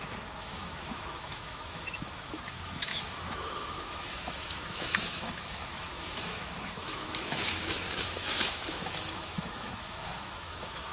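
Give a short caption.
Lioness feeding on a buffalo carcass.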